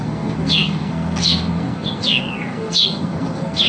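A small bird chirping over and over: short, high chirps that fall in pitch, a little more than one a second, keeping an even rhythm.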